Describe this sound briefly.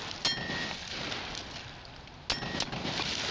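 Steel plate target struck by AR-15 rounds (.223/5.56): about nine sharp clangs at irregular intervals, some in quick pairs, each with a brief metallic ring.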